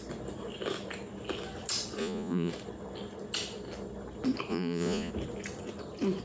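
Crunchy bites and chewing of a pickle, a run of short crackles with the loudest about two seconds in, broken by a few brief vocal murmurs of reaction to its sour, hot taste.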